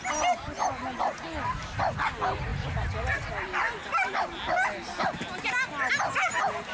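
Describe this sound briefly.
A dog barking in short, repeated barks as it runs an agility course.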